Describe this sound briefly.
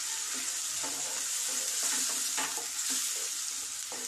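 Onion and ginger-garlic paste sizzling as it fries in hot oil and ghee, stirred with a wooden spatula.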